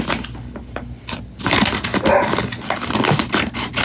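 Children's scissors snipping through a folded paper envelope, with the paper crinkling as it is handled; the cutting starts about one and a half seconds in.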